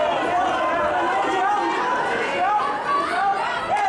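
Fight crowd shouting and calling out over one another, many voices at once and none clearly made out.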